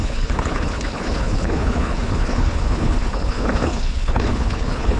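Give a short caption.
Mountain bike descending a rough downhill trail: steady wind rush and low rumble over the microphone, with tyre noise and scattered knocks and rattles from the ground.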